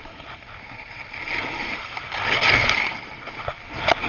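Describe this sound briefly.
Snowboard sliding and carving over packed snow: a rushing scrape that swells and fades with the turns, with a few sharp knocks.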